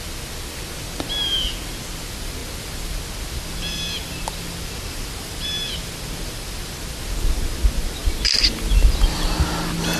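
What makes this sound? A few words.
camera shutter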